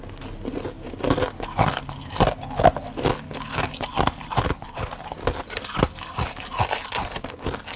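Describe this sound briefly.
Close-miked crunching of freezer frost and frozen ice being bitten and chewed.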